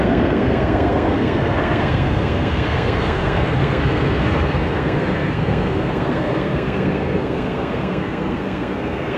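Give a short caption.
Airbus A320's twin IAE V2500 turbofans at takeoff thrust through the takeoff roll and climb-out.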